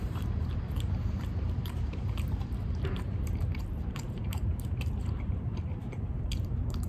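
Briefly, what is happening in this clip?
A person chewing mouthfuls of St. Louis-style cracker-thin-crust pizza close to the microphone: many small, irregular clicks over a steady low rumble.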